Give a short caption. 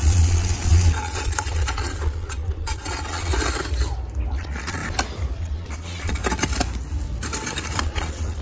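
Wind rumbling on the microphone.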